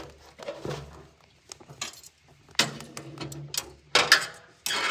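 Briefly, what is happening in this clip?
A steel wood-burning stove and frying pan being handled, with metal clanks and knocks from the pan and the stove's doors, and wood and kindling rattling as the firebox is loaded.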